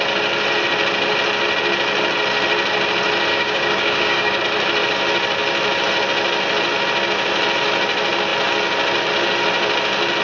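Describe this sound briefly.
Metal lathe running at steady speed while a boring bar takes a finishing pass inside a metal tube's bore, with a steady gear hum and whine. The spindle comes up to speed just as the sound begins.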